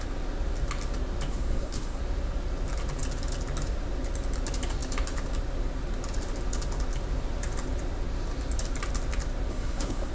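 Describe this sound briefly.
Typing on a computer keyboard: a run of irregular keystroke clicks over a low steady hum.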